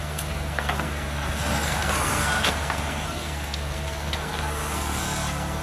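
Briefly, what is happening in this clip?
Cat mini excavator's diesel engine running steadily as it digs, with soil and stones crunching and scraping in the bucket.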